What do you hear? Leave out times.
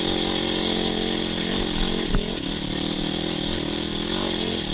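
ATV engine under way, revving up and down with the throttle.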